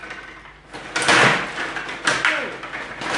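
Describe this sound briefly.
Stiga table hockey game in play: metal control rods sliding and rattling in the table, with plastic players clacking and the puck knocking against sticks and boards. The sounds come in uneven bursts.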